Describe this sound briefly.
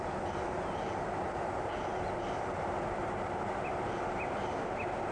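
VL10U electric locomotive hauling a freight train on its approach: a steady hum and rumble, growing slightly louder as it nears.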